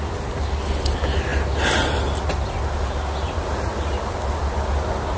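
A hiker's breathing while walking uphill, with a couple of audible breaths about two seconds apart over a steady low rumble on the microphone.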